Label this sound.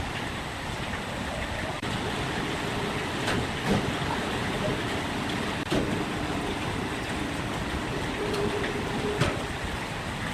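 sawmill machinery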